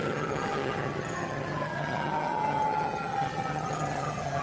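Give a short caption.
Sirens on convoy vehicles sounding as the cars pull away, several overlapping wails sliding down in pitch.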